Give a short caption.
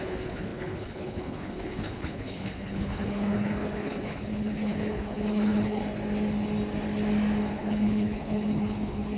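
Distant passenger train passing.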